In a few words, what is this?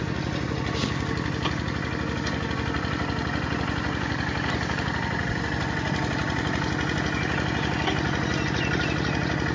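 tractor engine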